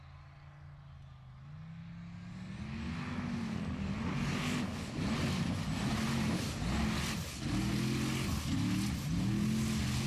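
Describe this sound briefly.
Formula offroad buggy's engine revving hard.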